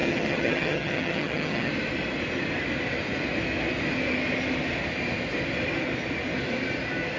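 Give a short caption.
Freight train's railcars rolling steadily past at close range, a continuous rumble and rattle of wheels on rail.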